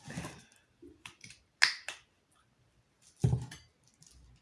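Plastic water bottle being handled and its screw cap twisted open: a sharp click about one and a half seconds in with a second right after, then a duller knock.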